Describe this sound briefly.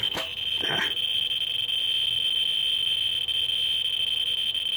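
Ludlum Model 14C Geiger counter's audio, driven by the 44-7 alpha-beta-gamma end-window probe over uranium ore, counting so fast that the clicks merge into a steady high-pitched buzz, about 10,000 counts a minute.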